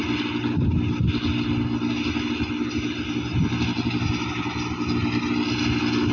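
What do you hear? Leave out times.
Rice combine harvester's engine running steadily with an even hum.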